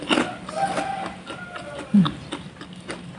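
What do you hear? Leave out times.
A bite into a crisp kerupuk cracker.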